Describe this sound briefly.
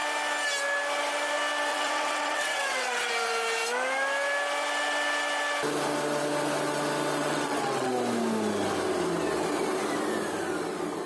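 Einhell TC-SP 204 planer-thicknesser running as a thicknesser, a steady motor whine.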